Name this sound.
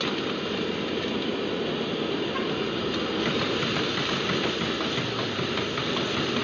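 traffic, cooking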